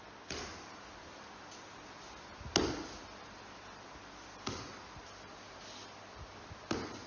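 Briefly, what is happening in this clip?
Thuds and slaps of a body and hands hitting the dojo mats as an aikido partner is taken down and pinned.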